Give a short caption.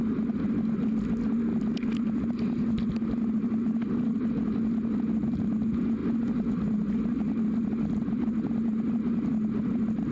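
Steady ride noise of a Giant Roam 2 hybrid bicycle rolling along a paved path.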